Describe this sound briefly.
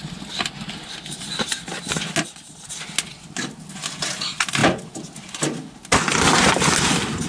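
Wood fire crackling and popping in a small tent wood stove.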